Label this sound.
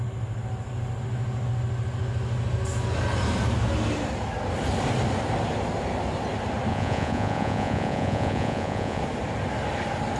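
freight train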